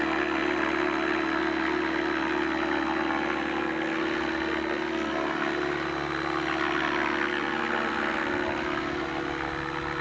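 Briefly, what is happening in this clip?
A 550-size radio-controlled model helicopter's motor and rotors whining and humming steadily.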